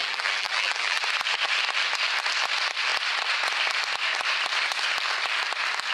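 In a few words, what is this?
applause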